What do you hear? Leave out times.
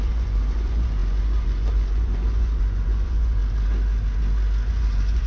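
South Shore Freight diesel locomotives running as they pull a freight train slowly past, a loud, steady, deep rumble.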